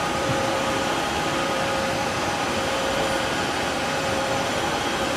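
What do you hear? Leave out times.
Large vertical face lathe turning a big metal ring: a steady machine hum with two held whining tones.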